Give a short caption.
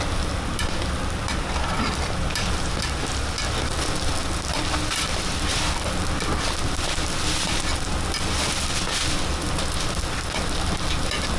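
Sweet-pumpkin hotteok sizzling on an oiled flat griddle, a steady frying hiss.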